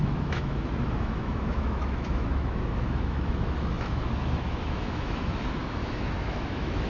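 A car driving: steady low engine and road rumble, with a few faint clicks.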